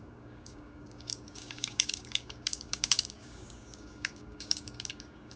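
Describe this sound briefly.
Paper backing being peeled off clear transfer tape that holds a cut vinyl decal.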